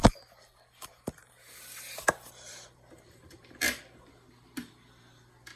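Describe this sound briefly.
Rumbling handling noise from a handheld phone.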